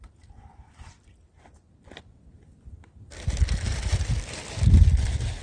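Fresh green leaves rustling and crunching as they are handled in the hands. It starts suddenly about three seconds in, after a quiet stretch with a few faint clicks, and comes with low thuds.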